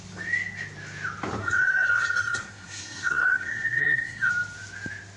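A person whistling a short wandering tune, one thin note that slides and steps up and down in pitch, starting about half a second in and stopping shortly before the end. A couple of soft knocks come early on.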